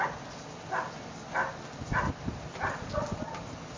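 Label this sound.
puppy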